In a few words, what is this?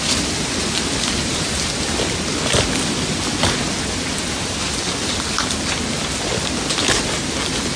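climbing spurs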